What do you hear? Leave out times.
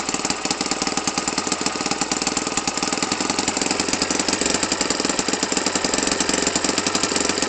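Enya 90 four-stroke glow model airplane engine running unmuffled with an open exhaust, turning a 14x8 propeller at a steady speed and tuned to run without its muffler.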